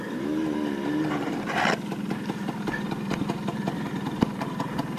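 Vintage two-stroke Vespa scooter engine running at low revs: its pitch rises and falls for the first second and a half, then it settles into a ragged, pulsing idle. A short burst of noise comes about two seconds in.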